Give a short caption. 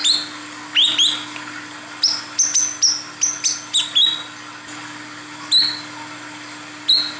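Female brown-throated sunbird (kolibri kelapa) calling.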